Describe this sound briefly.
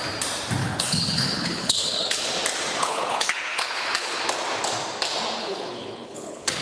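Table tennis rallies: a celluloid ball clicking rapidly back and forth off the bats and the table, with short high squeaks of shoes on the hall floor and voices in between points.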